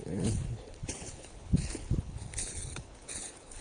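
Footsteps on dry leaf litter and twigs on a forest floor, several rustling steps about half a second to a second apart.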